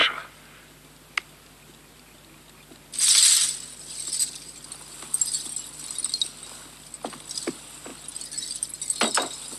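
A short hissing whoosh about three seconds in, then light clinking and rattling of hard objects as they are carried and set down.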